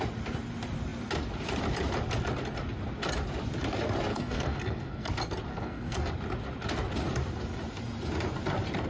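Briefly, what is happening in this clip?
Rear-loader garbage truck at work: trash and a plastic cart banging into the hopper over the diesel engine idling.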